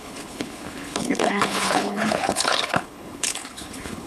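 Small plastic toys and their packaging being handled: a string of clicks, knocks and light clatter, with a short steady hum in the middle.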